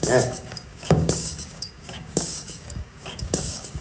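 PCP high-pressure hand pump being stroked against a test plug, a knock with a short hiss of air about every second and a quarter while the gauge pressure builds.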